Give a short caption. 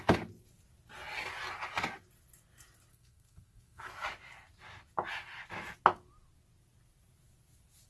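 A knife slicing through raw ribeye on a plastic cutting board: short, uneven cutting and scraping strokes with a few sharp knocks of the blade or meat on the board.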